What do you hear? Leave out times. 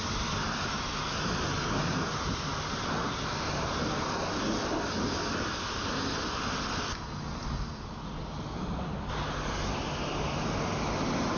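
High-pressure car wash wand spraying water against a truck's tyre and bodywork: a steady hissing spray with a low hum underneath.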